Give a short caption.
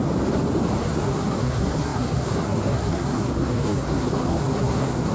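Wind buffeting the microphone on the open deck of a moving ferry: a steady, low rushing rumble with no let-up.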